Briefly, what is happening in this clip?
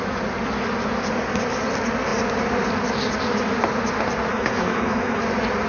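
Steady buzzing of a mass of honeybees around an opened hive, stirred up as their honey frames are taken.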